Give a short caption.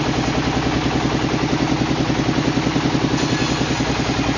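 A sawmill's engine running steadily at one speed with a fast, even beat.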